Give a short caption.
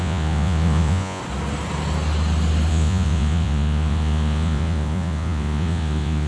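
Heavy diesel engine of earthmoving equipment running steadily.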